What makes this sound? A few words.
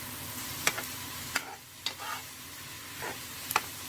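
stir-frying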